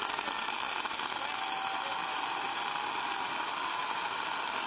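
Ground fountain firework spraying sparks: a loud, steady hissing rush, with a faint whistling tone that glides in pitch through the middle.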